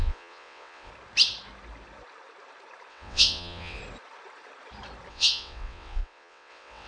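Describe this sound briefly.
Female ultramarine grosbeak (azulão) calling again and again.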